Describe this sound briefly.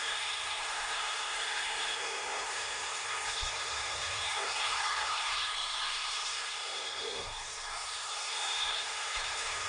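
Handheld electric power tool running steadily on wood, a motor whine over a rasping noise, the whine dipping in pitch now and then as the tool is pressed into the work.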